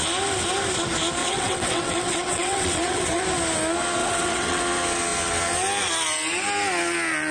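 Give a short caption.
Formula Student race car revving on the move.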